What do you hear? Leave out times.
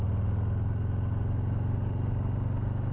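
Harley-Davidson V-twin engine running while riding on the road.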